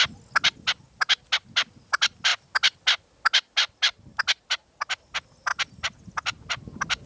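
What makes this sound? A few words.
partridge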